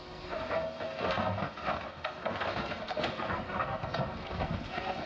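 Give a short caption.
Doosan DX180 LC excavator's diesel engine and hydraulics running steadily, with many sharp knocks and cracks as the bucket works through soil, roots and wood.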